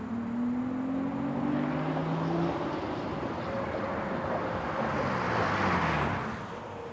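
2003 Nissan 350Z's 3.5-litre V6 through an Injen SES cat-back exhaust with a resonated X-pipe, accelerating toward the listener with its pitch rising. It passes close by about five and a half seconds in, the note dropping as it goes past, then fades away.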